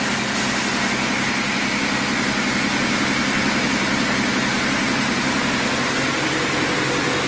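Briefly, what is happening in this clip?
Sawmill band saw and its drive running loud and steady, a continuous mechanical hum with hiss.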